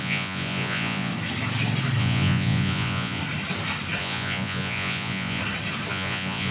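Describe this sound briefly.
Steady rush of water running and churning in a fish aquarium.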